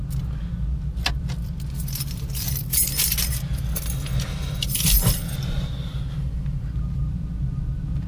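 Honda Civic engine idling, heard from inside the cabin as a steady low hum, with keys jangling several times, loudest about two and a half and four and a half seconds in.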